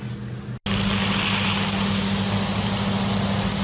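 A steady low hum under an even hiss, starting abruptly about a second in after a brief quieter stretch.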